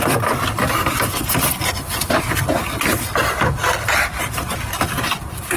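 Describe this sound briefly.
Irregular clicks, knocks and rubbing of plastic parts being handled as a radiator fan shroud and an intercooler hose are worked into place in an engine bay.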